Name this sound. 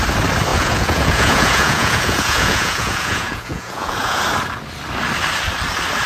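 wind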